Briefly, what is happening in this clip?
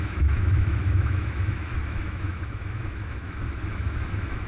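Riding on a motorcycle: a low engine and wind rumble on a helmet-mounted microphone that grows louder as the ride goes on, with a few sharp knocks along the way.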